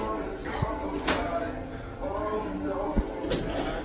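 Schindler elevator machinery humming steadily, with a few faint sharp clicks scattered through it.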